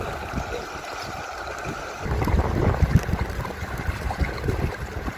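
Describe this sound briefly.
River ambience: a steady wash of flowing water from a strong current.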